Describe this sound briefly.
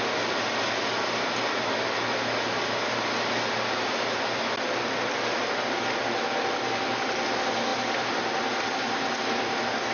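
Automated pallet conveyor and walking-beam assembly machine running steadily: an even mechanical whirring hiss with a faint high steady tone.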